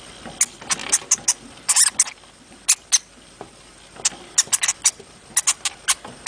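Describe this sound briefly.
Hamster making short, high-pitched squeaks and clicks in irregular flurries, some louder bursts bunched together and quieter gaps between them.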